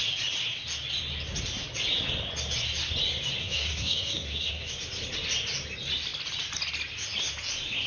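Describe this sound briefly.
A flock of budgerigars chattering and chirping without a break while they feed.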